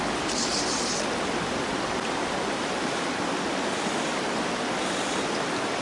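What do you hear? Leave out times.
Steady rush of a shallow river flowing over stony riffles.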